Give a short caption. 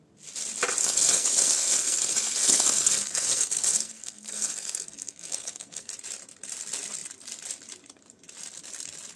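Plastic piping bag crinkling as it is handled and filled with cream.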